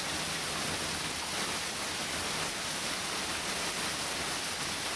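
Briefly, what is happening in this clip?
Heavy rain pouring down steadily, a constant even hiss of rain on the road, lawns and parked cars.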